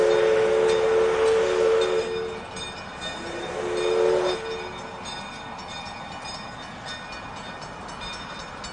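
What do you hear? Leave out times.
Narrow-gauge steam locomotive's whistle.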